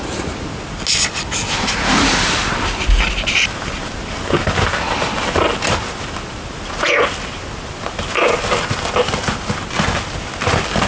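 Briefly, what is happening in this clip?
Four-and-a-half-week-old chihuahua puppy making small yips and squeaks, a handful of short sounds spread out.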